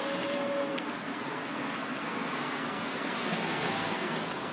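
Steady rush of city street traffic noise, with a short held tone in the first second.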